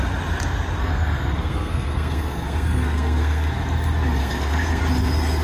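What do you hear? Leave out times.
Side-loader garbage truck's diesel engine running steadily as the truck comes slowly down the street, a low rumble with a hiss of road and street noise over it.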